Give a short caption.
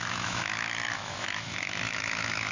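Quad (ATV) engines running: a steady engine drone whose pitch rises and falls as the riders throttle up and back off.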